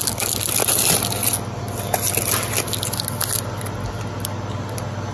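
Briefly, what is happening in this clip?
Crackling, rustling handling noise as a small Pringles can is taken off a store shelf and held in front of a phone, over a steady low hum.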